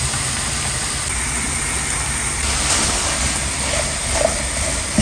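Food frying in a pan: a steady oil sizzle as rice cakes fry, then tuna and peas sizzling as they are stirred with a wooden spatula.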